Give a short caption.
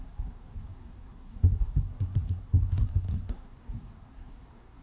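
Keystrokes on a computer keyboard typing out terminal commands.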